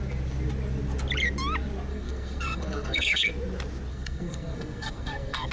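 Budgerigars chirping and chattering: a few quick whistled notes gliding up and down, a loud harsh squawk about three seconds in, then a run of short sharp chirps.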